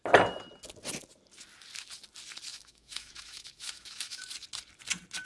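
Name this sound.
nut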